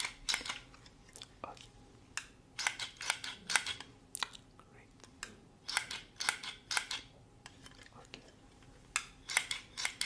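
Close-up ASMR trigger sounds: quick crisp clicks and crunches in about five short bursts with pauses between. They are the test sounds of a left-or-right hearing check.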